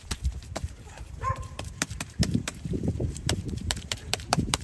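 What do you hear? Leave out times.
Wet clay-and-straw mix being slapped and pressed down by hand onto the oven base.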